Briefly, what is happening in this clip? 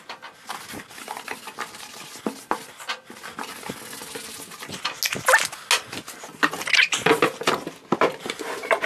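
Paste wax being rubbed by hand onto the underside and runners of a wooden crosscut sled: a soft, steady rubbing with a few light knocks.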